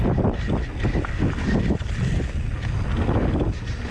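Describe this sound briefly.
Wind buffeting the microphone over the noise of a Canyon Spectral 29 mountain bike riding a dirt trail: knobby tyres rolling, with the bike rattling and knocking over bumps.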